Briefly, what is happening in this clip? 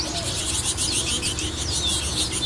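Small birds chirping and twittering in repeated bursts of rapid high notes, with a few short lower call notes and a faint steady hum underneath.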